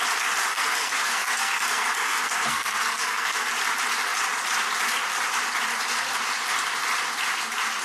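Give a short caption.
Audience applauding.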